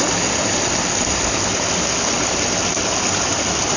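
Small stream running steadily, a continuous rushing of water. Two short clicks stand out, one right at the start and one about three seconds in.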